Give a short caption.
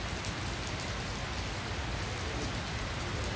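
Steady light rain falling on wet pavement: a constant hiss scattered with many small drop ticks.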